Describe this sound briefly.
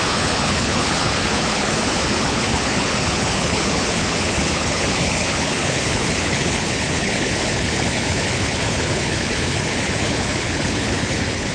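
Cumberland Falls: a large river waterfall plunging into its pool, heard as a steady, dense rush of falling water.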